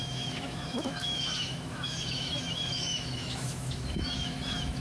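Small birds chirping in quick, repeated short notes, over a steady low hum.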